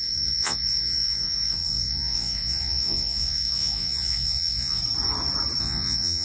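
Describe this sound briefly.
Sharp, light clicks of carved bamboo pieces knocking together.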